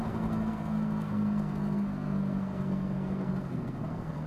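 Suzuki V-Strom 650's V-twin engine running at a steady cruise under wind and road noise, its note easing down slightly near the end.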